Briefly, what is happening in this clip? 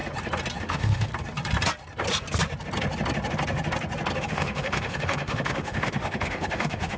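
Bates & Edmonds stationary gas engine running, its valve gear and igniter linkage clattering steadily.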